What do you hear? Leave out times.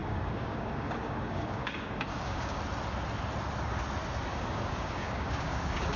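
Steady outdoor background noise, mostly a low rumble.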